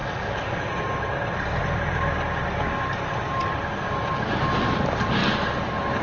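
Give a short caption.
Farm machinery running with a steady drone and a constant whine over it, with a few scattered metallic knocks and clanks.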